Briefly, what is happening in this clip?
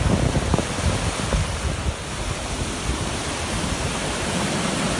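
Surf from a rough sea breaking in foam and washing up a sandy beach, a steady rushing noise that swells and eases. Wind buffets the microphone in low rumbles.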